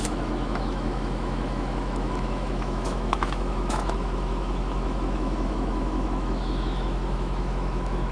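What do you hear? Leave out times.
Jaguar XF R-S 5.0-litre supercharged V8 idling steadily, heard with the bonnet and doors open, with a few short sharp clicks and knocks scattered over it.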